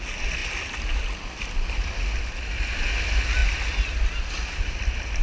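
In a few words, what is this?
waves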